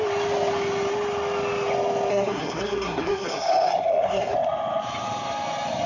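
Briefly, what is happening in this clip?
Whine of radio-controlled model excavators' electric motors working as they dig wet mud, with a steady buzz and a higher tone that drops out and returns at a shifted pitch as the arms move.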